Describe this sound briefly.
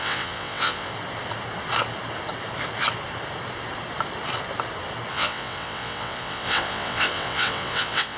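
Mora knife carving a cedar plank.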